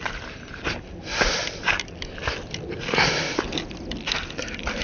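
Footsteps crunching and scraping over loose stones, in uneven steps with a few short noisy rushes.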